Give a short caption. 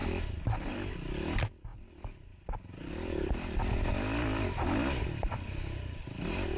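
Dirt bike engine revving up and falling back again and again as the throttle is worked hard, with knocks and clatter as the bike bounces over the rough trail.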